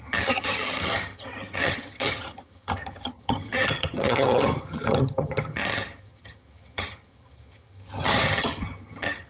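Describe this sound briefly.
Hand-cranked Chinese leather shoe patcher sewing leather: the needle and shuttle mechanism runs in irregular spurts of scraping, rubbing noise with brief breaks between them.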